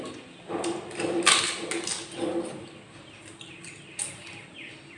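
A person eating by hand close to the microphone: a few short mouth and crunching noises in the first half, then quieter chewing.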